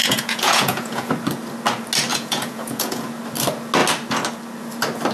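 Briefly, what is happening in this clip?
Loose plastic LEGO bricks clicking and clattering in irregular bursts as hands rummage through a pile of them.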